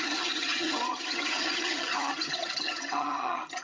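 A long, steady stream of urine splashing into toilet water, fading near the end, with brief faint voices under it.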